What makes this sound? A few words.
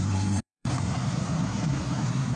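background rumble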